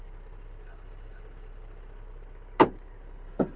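Paccar MX13 diesel engine idling, heard as a steady low hum inside the truck's cab. Three sharp clicks fall in the second half, about a second apart, the first the loudest.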